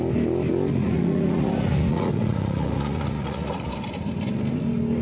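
Racing quad bike engines revving hard. The pitch climbs steeply in the first second, rises and drops again about two seconds in, then runs steadier with small throttle changes.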